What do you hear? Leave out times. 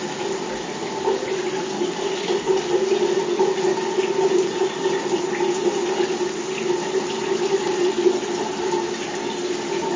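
Shower running steadily, a continuous spray of water left on to warm up.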